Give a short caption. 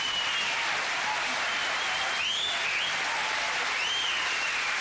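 Studio audience applauding.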